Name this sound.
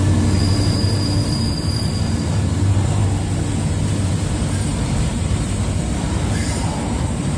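freight train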